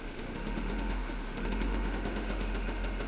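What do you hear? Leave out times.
Dirt bike engine revving up and down, the revs rising and falling repeatedly through the gears.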